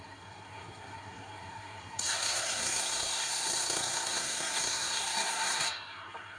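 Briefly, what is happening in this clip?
Table saw ripping thin strips from palm wood.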